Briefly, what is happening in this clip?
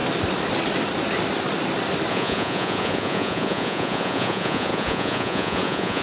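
Heavy, steady rain hissing on a wet road.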